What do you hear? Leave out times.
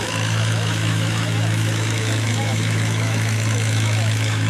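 A motor running steadily at idle: one unchanging low hum, with indistinct voices of people around it.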